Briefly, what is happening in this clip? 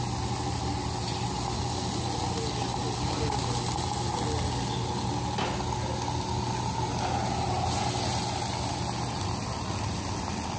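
Food sizzling on a steel teppanyaki griddle over a steady low hum.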